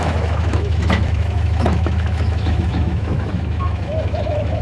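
Paykan sedan's engine idling with a steady low hum, and a few sharp clicks as a car door is unlatched and opened.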